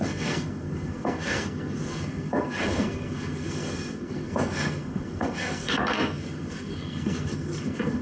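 Dough being handled and turned on a wooden board, with scattered light knocks and rubbing and a louder scraping rustle about six seconds in, over a faint steady hum.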